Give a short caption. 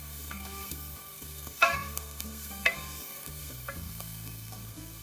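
Grated carrot and onion sizzling in oil in a frying pan, stirred with a utensil that clinks sharply against the pan a few times.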